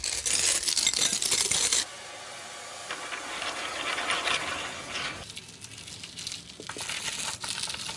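Loose metal coins clattering and jingling in a dense, continuous cascade, dropping to a quieter, lighter rattle about one and a half seconds in.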